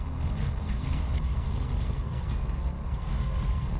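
Storm-force wind buffeting the microphone: a heavy, continuous low rumble.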